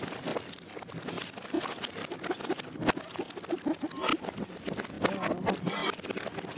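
Fishing boat hauling a net at sea: steady rush of engine and water, with knocks, splashing and a few short calls in the middle.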